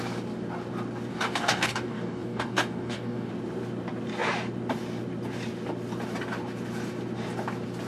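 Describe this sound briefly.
Boxes and objects being handled on a shelf: scattered knocks, taps and rustles as a small cardboard box is picked out, over a steady low electrical hum.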